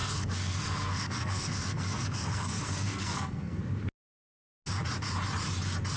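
Red felt-tip marker scratching across lined notebook paper in quick strokes, writing a name in cursive. It breaks off for under a second about four seconds in, resumes for nearly two seconds, then cuts off suddenly.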